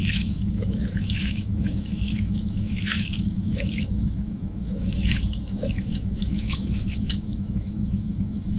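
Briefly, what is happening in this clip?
Fingers squeezing and mixing water-soaked rice (panta bhat): an irregular run of soft wet squelches and clicks.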